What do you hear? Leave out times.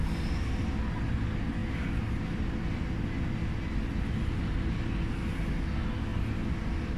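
Steady low rumble with a faint steady hum underneath, unchanging throughout: the background noise of a large room.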